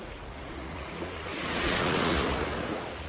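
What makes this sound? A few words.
waves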